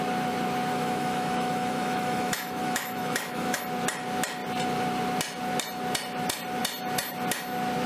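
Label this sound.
hammer on anvil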